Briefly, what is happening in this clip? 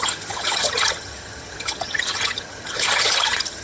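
Bare feet wading through a shallow muddy puddle, each step a short slosh of water, several steps at irregular intervals.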